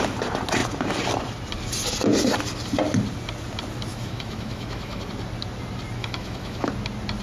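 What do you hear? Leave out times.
Hands handling a cardboard phone box.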